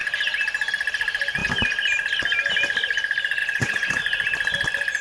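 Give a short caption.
Many birds chirping and calling over a continuous high-pitched, fast-pulsing trill that holds one steady pitch throughout.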